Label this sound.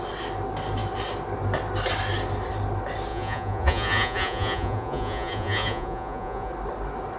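spoon scraping pan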